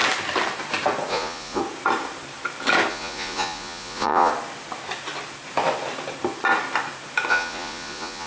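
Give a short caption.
Clinks and knocks of a glass dish and plastic containers being handled on a wooden worktop while savoiardi biscuits are dipped in coffee and laid in.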